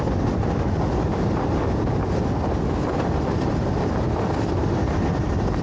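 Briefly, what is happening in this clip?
Wind buffeting the microphone of a moving scooter, over the steady drone of its engine and road noise.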